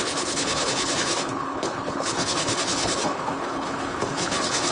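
Fresh ginger root being grated on a metal grater covered with a plastic bag, in quick, even rubbing strokes, with a couple of short pauses midway.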